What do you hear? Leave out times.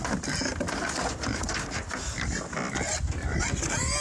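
Pigs grunting as they walk down a plywood-and-batten ramp off a trailer, their trotters knocking on the wood.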